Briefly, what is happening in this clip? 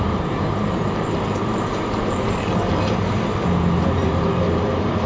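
Steady engine and road noise of a car driving through town traffic, heard from inside the car.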